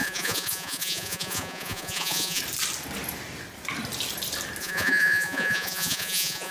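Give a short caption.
A cow being milked by hand: streams of milk squirting into a pail in irregular hissing spurts. An on-and-off high steady tone sounds behind it.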